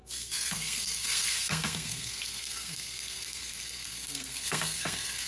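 Raw beef short ribs sizzling in hot oil in a skillet, the sizzle starting right as the first rib is set down. A few sharp clicks sound over the steady frying.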